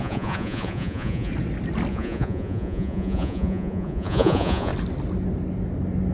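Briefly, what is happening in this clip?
Steady wind rumble on the microphone, with splashing from a hooked fish thrashing at the water's surface.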